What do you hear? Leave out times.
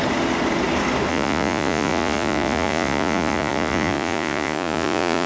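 Steady distant town traffic noise with a faint, even low hum.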